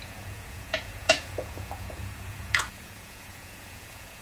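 A few faint clicks and taps as a small plastic bottle of liquid acrylic paint is squeezed and its tip dabbed against cling wrap to drop paint. The two loudest come about a second in and near three seconds.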